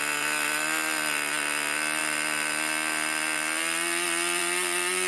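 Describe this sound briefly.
Irvine 25 Mk II glow-plug model aero engine with a 9x6 propeller, electric-started from stone cold.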